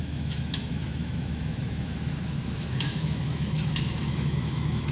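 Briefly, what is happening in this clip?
Pakistan Railways passenger coaches rolling past at close range: a steady low rumble with a few scattered sharp clicks from the wheels and couplings.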